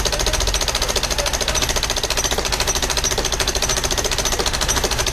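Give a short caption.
Jackhammer hammering in long, rapid runs, with two short pauses.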